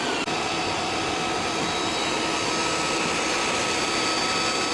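Creality CR-10S 3D printer running mid-print: a steady whir of cooling fans with thin whining tones from the stepper motors over it, the whine changing pitch about half a second in.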